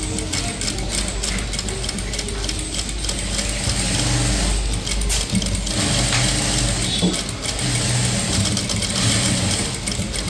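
Industrial single-needle sewing machine stitching through heavy embroidered lehenga fabric with a rapid needle clatter over a steady motor hum. The stitching runs in stretches that start and stop every second or two.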